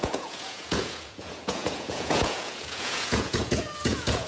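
Consumer fireworks going off, with rockets launching and a rapid, irregular string of sharp bangs and crackles that is densest near the end.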